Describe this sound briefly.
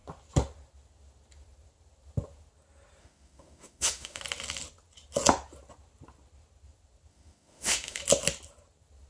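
A plastic cutting board set down with a couple of short knocks.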